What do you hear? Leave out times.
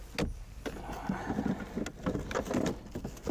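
Handling noises of someone rummaging in a fishing boat's console storage compartment.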